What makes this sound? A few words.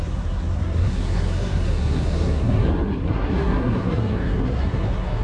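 motorcycle engine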